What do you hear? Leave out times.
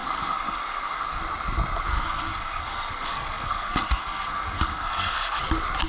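River water rushing and lapping close to a camera held at the waterline.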